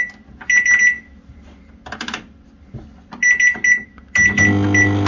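Samsung microwave oven's control panel giving groups of short, high beeps as its dial is turned, with a few clicks from the knob. About four seconds in, the oven starts running with a steady hum.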